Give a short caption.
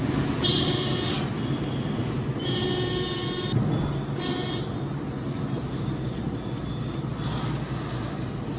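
Steady low road and engine noise of a car driving along a road, heard from inside the vehicle.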